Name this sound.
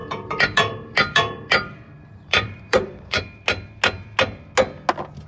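hammer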